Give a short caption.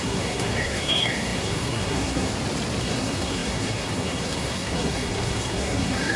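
Steady rushing water, an even hiss.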